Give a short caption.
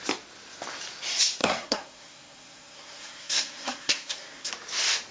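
Small metal parts and tools being handled on and around a bare engine block: scattered clinks and knocks mixed with short rustles.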